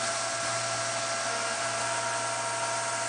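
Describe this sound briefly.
Self-converted RF45 CNC mill spindle running at high speed while a 1/8-inch cutter mills 3D lightening panels into a 1911 pistol slide. It makes a steady whine over a constant hiss, with no change through the cut.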